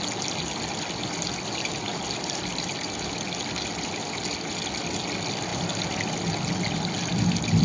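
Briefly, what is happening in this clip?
Steady background hiss.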